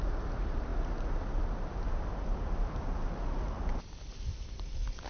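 Wind buffeting the camera's microphone outdoors: a steady low rumble that cuts off suddenly about four seconds in, leaving a few faint clicks.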